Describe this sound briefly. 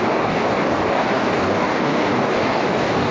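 Ocean surf breaking on a sandy beach.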